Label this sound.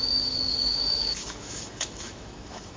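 insect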